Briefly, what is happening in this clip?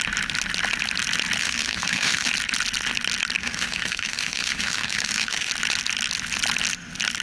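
Heavy rain and road spray pelting an action camera on a moving motorcycle: a loud, dense crackling hiss, dipping briefly a few times.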